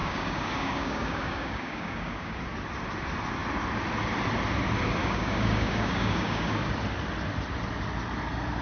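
Road traffic passing on a street: a steady wash of tyre and engine noise that gets a little louder about halfway through.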